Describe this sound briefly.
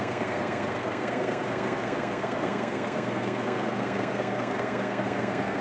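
Steady mechanical background hum with a few constant low tones.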